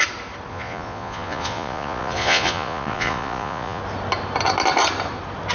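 Small metal clinks and taps of the Vespa's belt-cover screws being handled and started by hand into the cover: a few scattered clicks, then a quick run of them about five seconds in.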